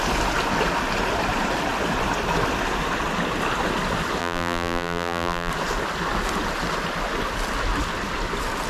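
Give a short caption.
Shallow park river flowing, a steady rushing of water.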